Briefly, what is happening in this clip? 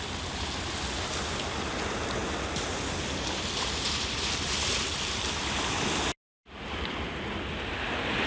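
Small sea waves breaking and washing over shoreline rocks, swelling and easing with each wave, with wind on the microphone.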